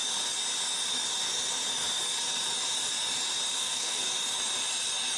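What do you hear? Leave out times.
Brazing torch flame hissing steadily at copper refrigerant line joints, with a constant high whine running under the hiss.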